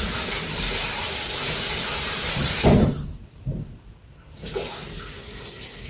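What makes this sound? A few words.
water tap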